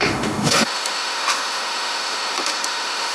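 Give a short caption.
Scattered sharp clicks and taps of serving utensils against a bowl as glass noodles and sautéed bottle gourd stew are dished up, over a low background.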